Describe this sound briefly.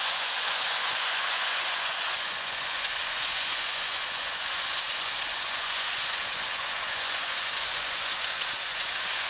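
Food sizzling in hot oil in a wok over a wood fire.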